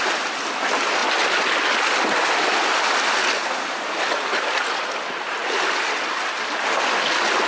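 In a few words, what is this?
waves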